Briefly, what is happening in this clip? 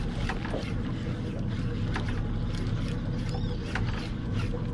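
Boat's outboard motor running steadily at slow trolling speed, an even low hum, with scattered light ticks over it.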